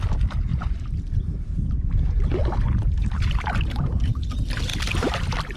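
Lake water slapping and sloshing against a kayak hull over a steady low rumble; about four and a half seconds in, a hooked kokanee thrashes and splashes at the surface beside the kayak.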